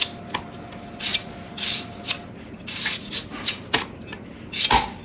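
Kitchen knife slicing thin strips off a peeled unripe mango held in the hand: a series of short, soft scraping strokes at an uneven pace. A sharp click about five seconds in is the loudest sound.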